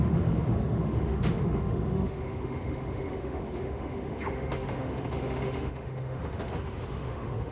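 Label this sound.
train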